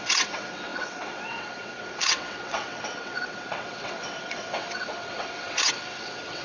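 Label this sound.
clicks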